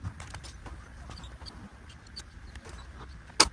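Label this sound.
lumber handling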